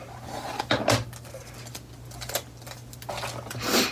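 A hard plastic card case and its foam inserts being handled: a couple of sharp plastic clicks about a second in, then a brief rustle near the end.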